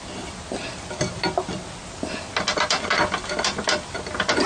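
Metal clicking and clinking as the swing arm is worked into the motorcycle frame and the first pivot bolt goes in. A few faint clicks come first, then a quick irregular run of sharp clicks from about halfway.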